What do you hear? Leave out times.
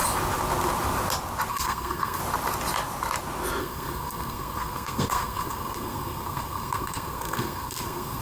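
Precision screwdriver bit working the tiny case screws of a Sony WM-EX610 Walkman cassette player: quiet, irregular small clicks and ticks of metal on metal.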